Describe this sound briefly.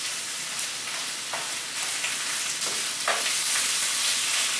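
A pan of meat and mushrooms sizzling steadily on a gas burner as sour cream is stirred into it, with a utensil now and then clicking and scraping against the frying pan.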